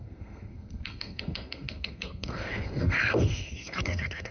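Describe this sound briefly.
A cat grooming itself.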